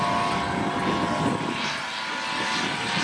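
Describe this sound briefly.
Radio-controlled model aeroplane engines and propellers running in flight overhead. The pitch rises and falls slowly as the models pass and the throttle changes.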